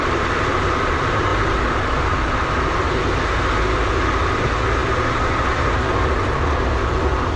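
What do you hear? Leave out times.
Exterior driving noise of a small city car on the move: a steady rumble of tyres on the road and wind on the outside-mounted microphone.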